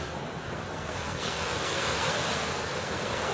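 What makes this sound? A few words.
wind noise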